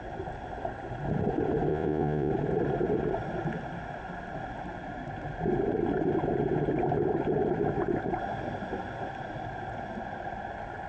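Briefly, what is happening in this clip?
Scuba diver breathing through a regulator, heard underwater.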